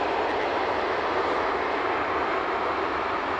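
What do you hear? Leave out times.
Air North Boeing 737-500's CFM56 jet engines running with a steady rushing noise as the airliner rolls along the runway after landing.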